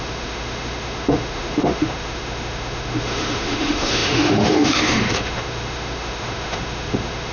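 A couple of light knocks, then a paper picture card sliding out of a wooden kamishibai theatre frame, a rustling scrape that lasts about two seconds.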